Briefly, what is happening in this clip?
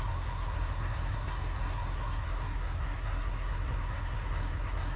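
Massey Ferguson tractor engine idling steadily with a post driver on its rear linkage.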